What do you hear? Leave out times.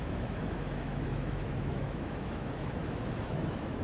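Intermodal freight train rolling past close by: a steady, loud rush and rumble of steel wheels on the rails as spine cars carrying semi-trailers go by.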